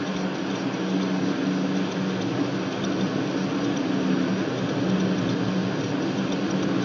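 Steady droning hum under an even rushing hiss: the continuous background noise of the recording room, like a fan or air conditioner running. No other events stand out.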